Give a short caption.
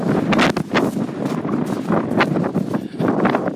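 Wind buffeting a phone's microphone on an exposed hilltop: a loud, ragged rumble that carries on throughout.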